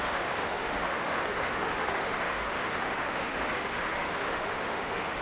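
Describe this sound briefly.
Audience applauding steadily.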